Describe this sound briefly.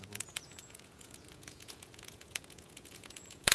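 Campfire crackling with sharp irregular pops.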